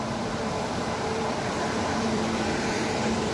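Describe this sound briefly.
Electric passenger train, a WAP-7 locomotive and its coaches, rolling slowly into a station platform: a steady low hum and rumble of wheels on the rails.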